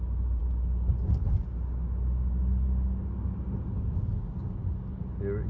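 Car engine and road noise heard from inside the moving car: a steady low drone, with a few brief knocks about a second in.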